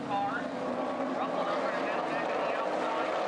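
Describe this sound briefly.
A pack of late model stock car V8 engines running at race speed, the pitch rising and falling as car after car passes close by.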